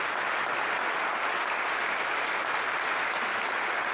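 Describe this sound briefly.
Audience applauding.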